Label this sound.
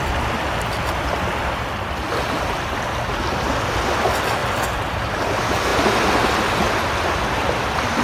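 surf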